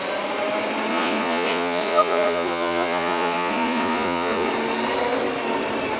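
Segway PT electric drive motors and gearboxes whining steadily under way, several tones together that slowly rise and fall in pitch as the speed changes. A short run of clicks about two seconds in.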